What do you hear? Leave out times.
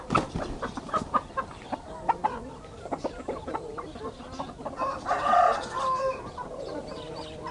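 Flock of backyard chickens clucking while feeding.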